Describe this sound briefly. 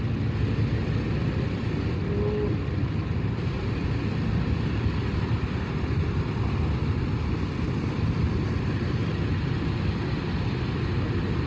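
An SUV's engine running at low speed, a steady low rumble, as it backs a boat trailer slowly.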